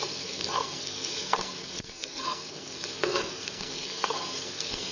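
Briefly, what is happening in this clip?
Chopped onions and ginger-garlic paste sizzling in hot oil in a nonstick frying pan, frying to cook off the raw taste of the ginger and garlic.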